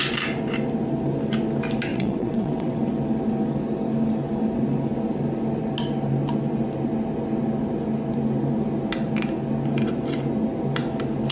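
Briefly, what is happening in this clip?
Scattered small clicks and taps of hard plastic as an LED teeth-whitening mouthpiece and its light unit are handled and the unit's button is pressed.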